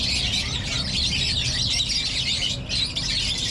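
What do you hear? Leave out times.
A large flock of lovebirds chattering and chirping all at once, a dense, unbroken high-pitched twittering.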